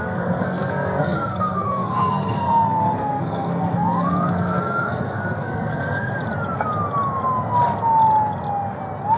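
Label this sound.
police siren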